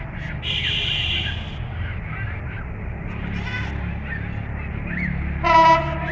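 Rural trackside ambience: a steady low rumble with small birds chirping, and a goat bleating in short calls, the loudest bleat about five and a half seconds in.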